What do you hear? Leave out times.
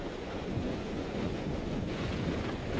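Wind rushing and buffeting over the microphone of a goggle-strap-mounted Contour GPS action camera while skiing downhill, with skis hissing and scraping over groomed snow.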